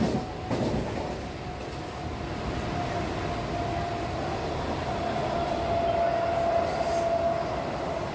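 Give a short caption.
Mumbai EMU suburban local train running, heard from inside the coach: a steady rumble of wheels on rail, with louder clatters over rail joints and points a few times. A thin whine slides slowly down in pitch.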